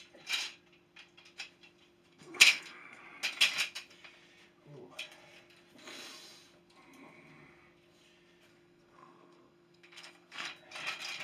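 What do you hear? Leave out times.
Five-spring power twister being bent: steel springs and handles clinking and rattling in several bouts of effort, with quieter stretches between.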